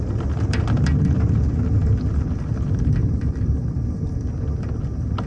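Heavy thunderstorm rain pouring down steadily, with a low rumble underneath as gusty wind moves through, and a few sharp ticks of drops landing close by.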